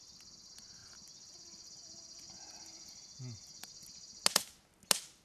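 An insect trills steadily in a high, fast-pulsing buzz that cuts off about four and a half seconds in, followed by two sharp, loud cracks about half a second apart.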